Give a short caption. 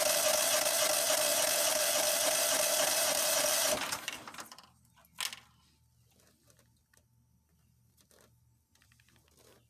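Electric starter cranking the flooded engine of a Cub Cadet 2145 garden tractor with a steady mechanical whir.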